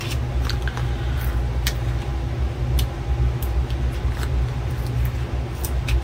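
Scattered light clicks and taps from small papercraft supplies being handled while foam adhesive dimensionals are looked for, over a low steady hum.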